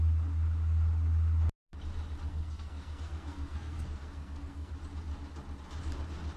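Low rumble inside a moving cable car cabin. It cuts out completely for a moment about one and a half seconds in, then comes back as an unsteady, pulsing rumble.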